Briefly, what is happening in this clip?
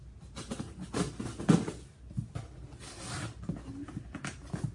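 Scissors cutting through the tape on a cardboard box, heard as scattered short scrapes and clicks on the cardboard.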